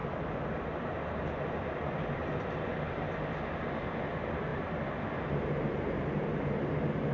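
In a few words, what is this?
engine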